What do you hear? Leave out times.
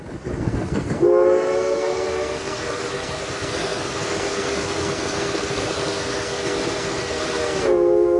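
Steam locomotive's chime whistle blowing two long blasts, a chord of several notes sounding together.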